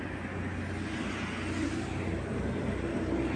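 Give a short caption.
Road traffic.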